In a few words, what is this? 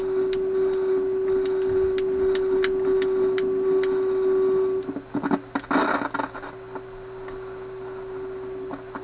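tube radio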